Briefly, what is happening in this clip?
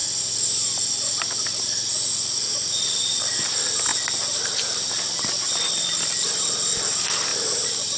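Rainforest insects such as crickets calling in a steady, high-pitched chorus.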